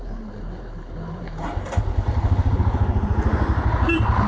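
Motorcycle engine running, quieter at first, then louder with a fast, regular low pulse from about two seconds in.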